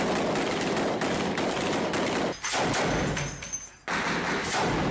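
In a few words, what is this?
gunfire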